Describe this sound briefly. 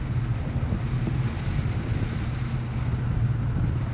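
Airflow rushing over the microphone in flight under a tandem paraglider: a steady low rumbling rush.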